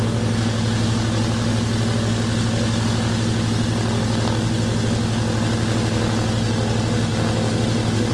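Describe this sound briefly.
Douglas Dakota's Pratt & Whitney R-1830 Twin Wasp radial engine running steadily just after start-up, a deep even drone with its propeller turning.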